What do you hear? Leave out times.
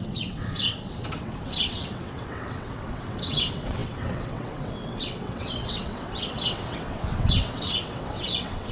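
Small songbirds chirping.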